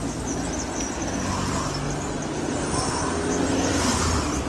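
Steady low outdoor background rumble, with faint hums that come in around the middle and near the end.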